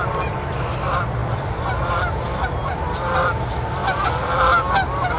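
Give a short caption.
A flock of geese honking as it flies in toward the hunters.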